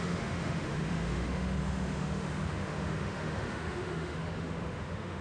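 Steady street traffic noise, with a low engine hum from passing vehicles.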